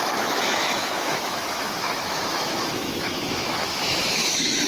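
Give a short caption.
Skis hissing and scraping over packed snow on a downhill run, with wind rushing over the microphone; the noise swells and fades in waves.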